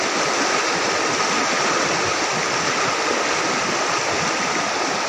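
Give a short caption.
Muddy floodwater flowing fast across a field, a steady rushing noise, with a thin steady tone running under it.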